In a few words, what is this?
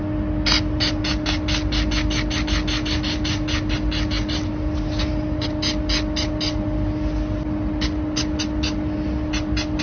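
spray can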